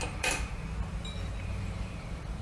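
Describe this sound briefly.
Small metal engine parts clinking as they are handled and set down on the concrete floor.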